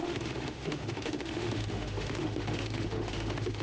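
Rain and hail hitting the car's roof and windshield in dense, rapid ticks, heard from inside the cabin over the steady low hum of the car driving on a wet road.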